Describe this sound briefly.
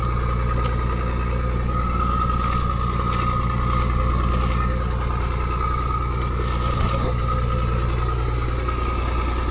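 Fishing trawler's engine running steadily: a loud, constant low drone with a steady whine above it. A few light clicks and knocks come through as the catch is handled on the deck.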